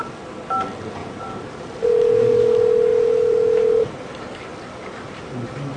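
Four short touch-tone (DTMF) keypad beeps as a number is dialled on a desk telephone, followed by a steady ringback tone for about two seconds, one ring of the call being put through on the Asterisk phone system.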